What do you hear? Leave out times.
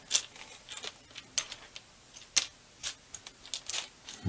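Small plastic building bricks clicking and clattering as loose parts are sifted through by hand in search of one piece.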